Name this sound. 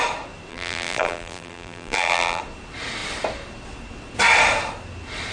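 breathing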